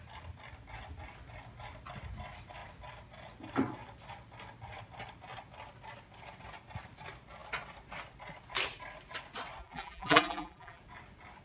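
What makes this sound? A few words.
clicks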